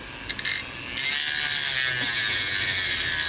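Dremel rotary tool spinning up and grinding into the hard plastic of an HP 48SX calculator's battery compartment, a loud steady high grinding hiss from about a second in that stops just before the end. It is cutting away the case's plastic rivets.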